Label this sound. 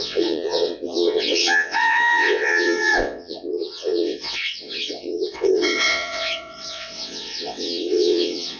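pigeon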